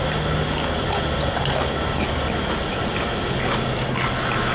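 Someone chewing a mouthful of crispy, breaded spicy chicken nugget: scattered small crunches and mouth clicks.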